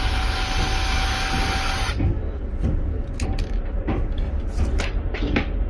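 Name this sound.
electric screwdriver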